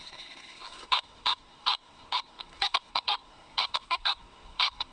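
A bird calling: a rapid series of about a dozen short, loud calls, each bending up and then down in pitch, starting about a second in.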